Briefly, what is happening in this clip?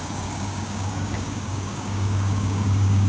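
Washworld High Velocity touchless car wash gantry spraying high-pressure water over an SUV.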